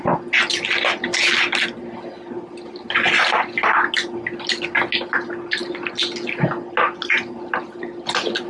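Close-miked wet chewing and mouth sounds of people eating, coming in clusters of crackly, smacking clicks with a short pause between them. A faint steady hum runs underneath.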